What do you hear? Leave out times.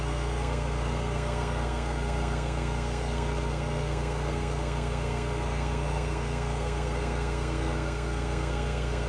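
Small engine of a ride-on calf-feeding cart running steadily at low revs.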